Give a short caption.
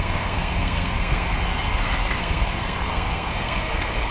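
Steady wash of water and wind noise around a kayak on open water.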